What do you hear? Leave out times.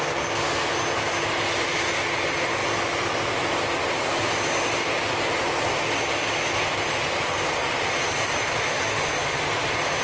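Airbus A340-300 jet airliner running on the apron while hitched to a pushback tug: a steady rush of engine noise.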